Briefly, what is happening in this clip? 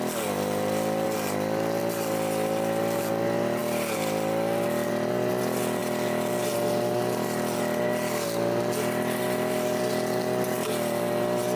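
Maruyama MBS420RS 43cc two-stroke backpack brush cutter running at high throttle while cutting tough, thick grass. The engine note stays high and steady, sagging and recovering slightly now and then as the cutting head takes load.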